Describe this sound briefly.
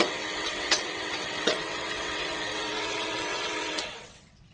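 Small electric motor in a homemade cardboard Stoner 63 replica gun running in automatic fire.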